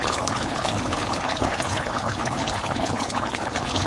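Goat meat and whole tomatoes sizzling and bubbling in the pan as they are braised down: a steady crackle of many small pops.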